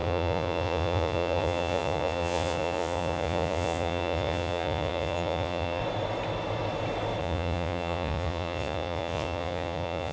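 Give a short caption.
Class 57 diesel locomotives' EMD two-stroke V12 engines running steadily as the train draws slowly away, the sound fading gradually.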